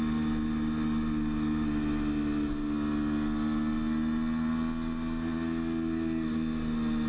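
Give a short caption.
Sport motorcycle engine running at steady, high revs, heard from a camera mounted on the bike with a low rush of wind and road noise underneath.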